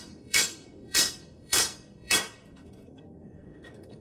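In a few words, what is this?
hammer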